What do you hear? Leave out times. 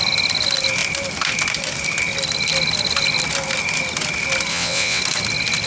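Campfire burning with a steady hiss and frequent sharp crackles and pops from the wood. Behind it, regular high calls repeat.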